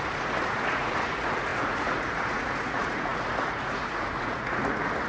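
Audience applauding, with the clapping holding at a steady level.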